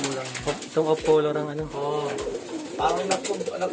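Racing pigeons cooing in the loft cages: several overlapping, drawn-out coos.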